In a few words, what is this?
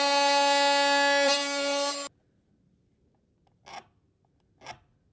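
power saw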